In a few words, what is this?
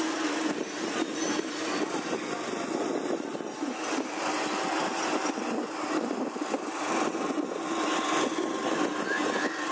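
engine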